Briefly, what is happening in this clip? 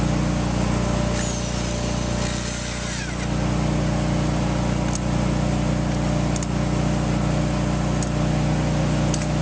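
A petrol generator starts up with a rising pitch and runs with a steady low hum.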